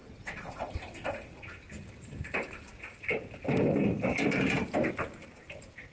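A hooked peacock bass thrashing and splashing at the side of an aluminium fishing boat as it is brought in, with scattered light clicks and one loud flurry of splashing and knocks about three and a half seconds in.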